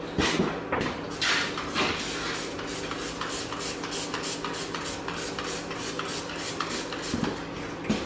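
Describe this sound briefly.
Hand cleaning of a vehicle's painted door panel with a microfiber towel.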